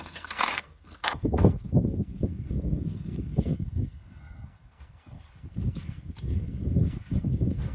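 Wind buffeting the microphone outdoors: an uneven, gusting low rumble that starts about a second in and swells and dips for the rest of the time.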